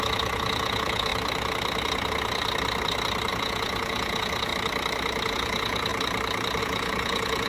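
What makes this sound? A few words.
diesel engine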